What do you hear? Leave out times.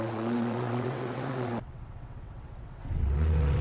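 2021 Ford Bronco Wildtrak's twin-turbo 2.7-litre EcoBoost V6 through a Magnaflow Overland exhaust, heard from behind on two wide-open-throttle pulls from a standstill.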